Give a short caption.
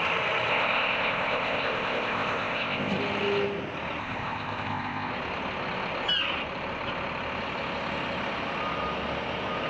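Volvo A25F articulated dump truck's diesel engine running steadily as the truck drives up and raises its dump body.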